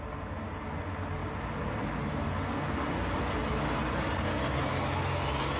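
Soundtrack build-up: a hissing noise sweep rising in pitch and growing steadily louder over a low held bass drone.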